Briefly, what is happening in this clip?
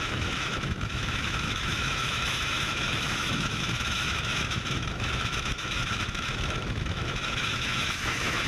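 Freefall airflow rushing over a skydiver's camera microphone: a loud, steady wind rush with a constant high tone in it, unbroken throughout.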